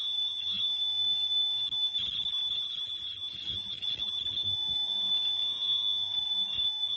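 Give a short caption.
Face-mask making machine running, with a steady high-pitched whine held without a break over a low hum and light mechanical clatter.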